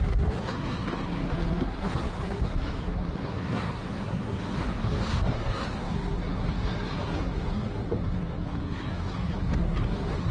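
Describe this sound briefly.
Outboard-powered center-console boats running through rough inlet water: a steady engine drone under breaking waves and heavy wind buffeting on the microphone.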